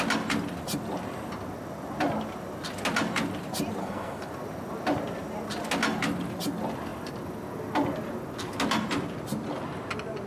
Stockum, Düsseldorf, Deutschland - düsseldorf, trade fair, hall 15
Inside hall 15 of the Düsseldorf trade fair during the DRUPA. The close up recorded sound of of a folder machine.
soundmap nrw - social ambiences and topographic field recordings
Düsseldorf, Germany